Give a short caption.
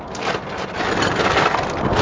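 Plastic zip bags crinkling as they are handled and opened, with brass tubes and small metal fittings clicking and knocking as they are set down on a workbench.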